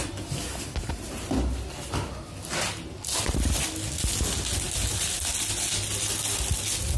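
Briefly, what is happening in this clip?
Plastic courier mailer crinkling and tearing as it is handled and pulled open, with a few sharp knocks.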